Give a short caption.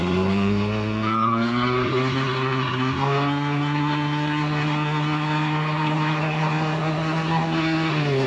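1999 Dodge Ram's 5.9-litre Cummins turbo-diesel inline-six revved hard and held at high revs during a burnout, with the rear tyres spinning and squealing.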